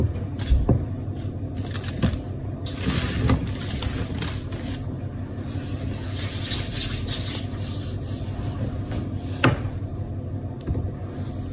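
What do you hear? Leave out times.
Mouth sounds of someone chewing crumbly, microwaved white powdery chunks, with scattered crisp crunches and clicks.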